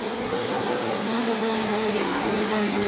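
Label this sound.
truck engine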